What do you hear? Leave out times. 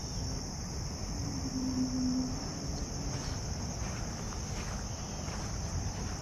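Steady high-pitched insect chorus.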